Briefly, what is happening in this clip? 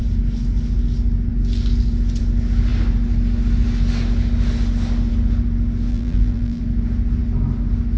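A steady low mechanical hum with one constant tone, like a building's ventilation fan, and faint soft rubbing now and then as a face is dabbed with a sponge.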